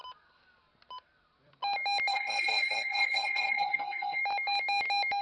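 Weather alert radio beeping twice as its buttons are pressed. About one and a half seconds in, its alarm sounds: a loud, rapidly pulsing beep of several tones at once, which stops abruptly near the end.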